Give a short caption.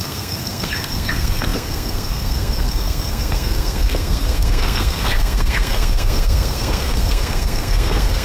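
Mountain outdoor ambience.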